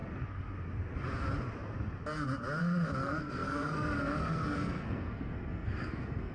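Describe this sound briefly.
Motocross bike engine being ridden, revving up and down repeatedly under a dense rumble.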